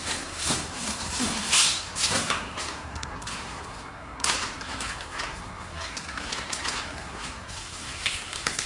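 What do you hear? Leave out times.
Plastic packaging rustling and parts being handled in a cardboard box, with scattered irregular clicks and light knocks.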